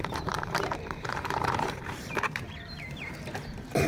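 Clear plastic packaging bag crinkling and rustling, with the clicks of a small plastic toy truck being handled and pulled out of it; near the end a short, loud vocal sound from a person.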